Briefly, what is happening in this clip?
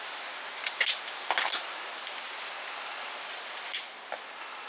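Sharp plastic clicks and taps of felt-tip colouring markers being uncapped, recapped and swapped by hand.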